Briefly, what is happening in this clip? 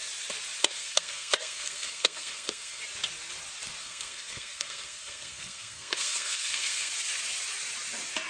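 Food frying in a large aluminium wok, sizzling steadily, while a metal ladle stirs it, clinking and scraping against the wok many times.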